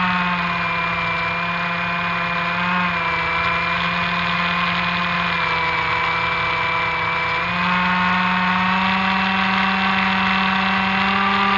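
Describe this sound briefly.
Onboard sound of an AXN Floater Jet RC plane's electric motor and propeller in flight, running steadily under a hiss of rushing air. Its pitch dips and rises again several times as the throttle changes.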